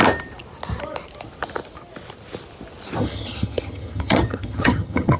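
Handling noise from a phone held at close range: a rustling burst at the start, then a few sharp knocks and taps near the end.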